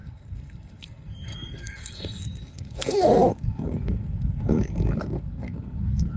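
A macaque chewing and biting food, with small wet clicks. About halfway through comes a short swooping vocal sound, the loudest thing here.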